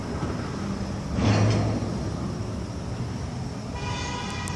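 Freight train tank cars rolling slowly past on jointed rail with a steady low rumble. A loud clank comes about one and a half seconds in, and a high-pitched squeal starts near the end.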